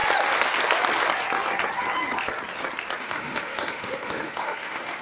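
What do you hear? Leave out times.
Audience applauding and cheering.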